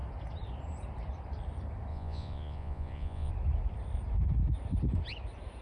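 Wild birds chirping and calling in short scattered notes, one a quick sliding whistle near the end, over a low rumbling noise on the microphone that swells in uneven bursts about two-thirds of the way in.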